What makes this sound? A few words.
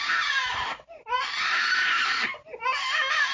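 baby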